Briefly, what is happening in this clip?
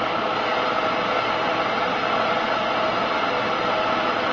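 Steady mechanical whir and hiss of running machinery, with a few faint steady tones in it, unchanging throughout.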